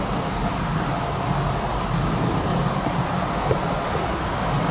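Small songbird calling faintly: runs of thin, very high-pitched notes in quick succession, with a few lower single notes, over a faint steady low rumble.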